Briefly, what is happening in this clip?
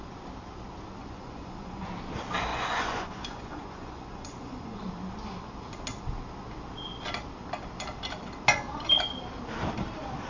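Scattered metallic clicks and clinks of a metal mounting bracket and its hardware being worked by hand onto a mailbox post's arm.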